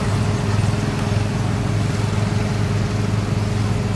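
An engine running steadily, a low even hum with no change in pitch.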